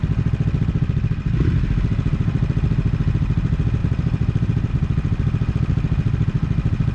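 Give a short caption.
Triumph motorcycle engine idling steadily at a standstill: a low, even engine note with no revving.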